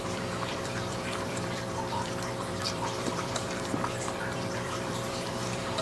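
White-faced capuchin monkey sucking on a baby bottle: faint, soft clicks over a steady background hum.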